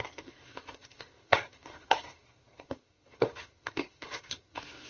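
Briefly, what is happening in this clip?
Clear hard-plastic iPod nano case and its cardboard insert being handled and prised open: irregular clicks, taps and scrapes of plastic and card.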